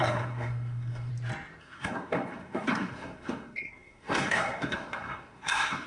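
Metal exhaust manifold and catalytic converter assembly being worked loose and lifted out of an engine bay: an irregular series of metallic clunks, knocks and scrapes as it catches on the surrounding parts. A steady low hum underneath stops about one and a half seconds in.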